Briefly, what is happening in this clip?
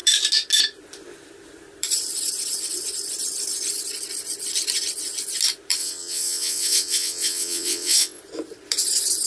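Hand-held sharpening stone rubbed along the steel blade of a drawknife, honing its edge.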